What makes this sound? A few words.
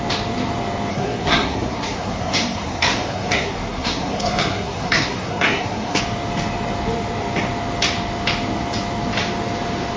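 clicks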